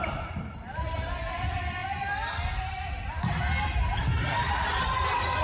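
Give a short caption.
Indoor volleyball rally: the ball is struck by hands and arms and thuds on the wooden gym floor, with players calling out, all echoing in a large hall.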